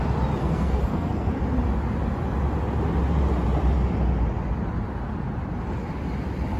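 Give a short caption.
Red VIA city transit buses and street traffic passing on a downtown street.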